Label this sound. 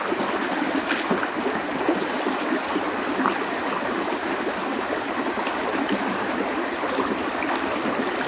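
river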